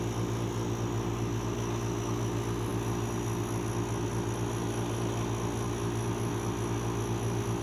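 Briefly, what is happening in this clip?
Steady mechanical hum with several low tones and a faint high whine, unchanging throughout.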